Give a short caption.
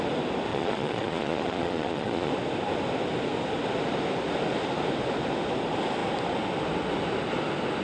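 Steady, unbroken rush of pumped water from a FlowRider Flow Barrel surf machine: a thick sheet of water pouring up the ride surface and curling over into a standing barrel wave.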